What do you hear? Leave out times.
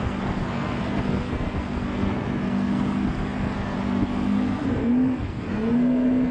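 Speedboat engine running at high speed over rushing water and spray, a steady strong note.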